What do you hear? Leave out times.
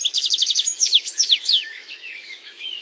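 Songbirds singing.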